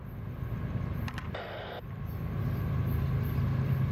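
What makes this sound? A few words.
engine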